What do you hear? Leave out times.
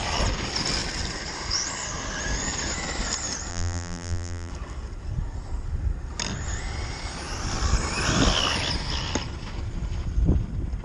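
Traxxas E-Maxx RC monster truck driven by a 2200 kV brushless motor on 6S, running on loose gravel: a high electric motor whine rises and falls as it accelerates and backs off, over the crunch and spray of gravel under the tyres.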